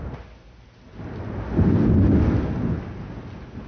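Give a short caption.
Thunder rolling over steady rain: two long, deep rumbles.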